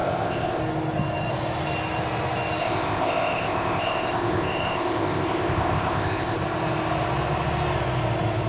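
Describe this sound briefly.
Claas Jaguar 970 self-propelled forage harvester running under load as it chops standing millet, its V8 engine rumbling under a steady, high machine whine. A tractor pulling a silage trailer runs alongside.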